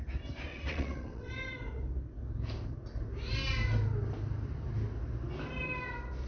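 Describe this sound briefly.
Puppies whining and whimpering: several short, high-pitched cries that rise and fall.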